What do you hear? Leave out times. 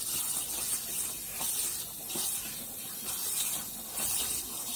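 Five-axis waterjet cutter's high-pressure jet cutting through a slab: a loud, steady hiss of water spray.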